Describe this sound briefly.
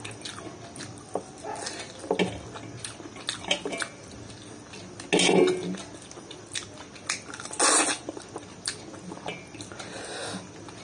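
Close-up chewing and wet mouth sounds of someone eating rice and chicken curry by hand, in short scattered smacks and clicks.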